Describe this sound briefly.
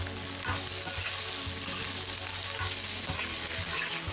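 Shrimp frying in a hot wok with carrots and onion, sizzling, while a metal spatula taps and scrapes the pan as they are stirred.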